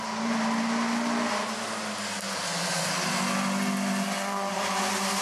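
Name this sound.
race car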